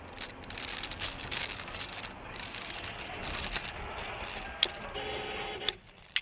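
Vehicle road noise, a steady hiss with scattered small clicks, then a few sharp knocks in the last two seconds; the noise cuts off suddenly about five and a half seconds in.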